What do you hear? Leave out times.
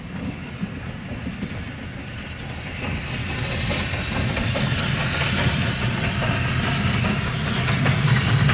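Freight wagons rolling fast over a steel truss bridge, wheels clattering rapidly on the rails over a heavy rumble.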